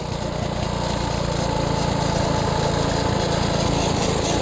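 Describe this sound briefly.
Minibike engine running steadily under way, its pitch rising and falling with the throttle.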